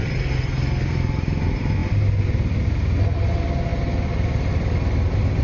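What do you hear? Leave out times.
Engine running and road noise heard from inside a moving vehicle in traffic, a steady low rumble without a break.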